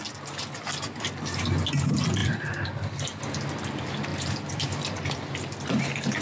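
Wet squelching and sticky clicks of bare hands kneading char siu marinade into pieces of raw pork belly, in irregular little squishes.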